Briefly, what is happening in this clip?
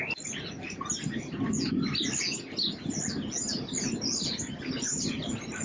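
Small songbirds chirping and twittering continuously, many short high-pitched calls overlapping one another.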